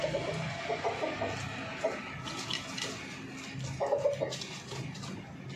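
Desi chickens clucking: short clucks every second or so, with a louder bout about three and a half seconds in.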